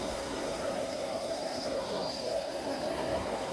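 Diesel train running loud and steady directly below, a heavy rush with a whine that climbs slowly in pitch.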